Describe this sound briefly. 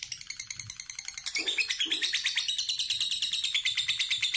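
Fischer's lovebird singing its long 'ngekek' trill.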